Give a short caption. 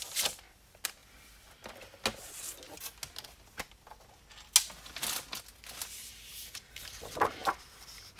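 Patterned paper being handled and cut on a paper trimmer with a sliding blade: a series of short scraping swipes and paper rustles, with a few sharp clicks.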